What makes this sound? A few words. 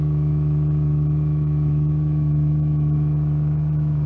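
car engine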